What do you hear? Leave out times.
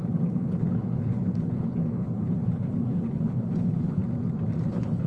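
A car driving down a paved mountain road, heard from inside the cabin: a steady low rumble of engine and tyre noise.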